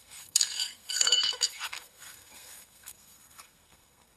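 A quick cluster of light metallic clinks and rattles with a short ringing, about half a second to two seconds in: metal parts or tools knocking together during work under the car.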